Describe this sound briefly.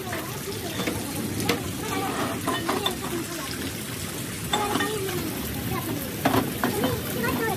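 Metal workshop ambience: a steady hiss of background noise with scattered sharp metallic clinks and knocks from parts being handled, and indistinct voices in the background.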